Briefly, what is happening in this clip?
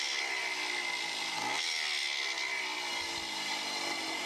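1975 Bultaco Sherpa T 350's single-cylinder two-stroke engine running, its throttle blipped repeatedly: each rev rises sharply and falls back.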